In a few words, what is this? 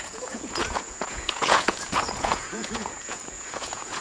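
footsteps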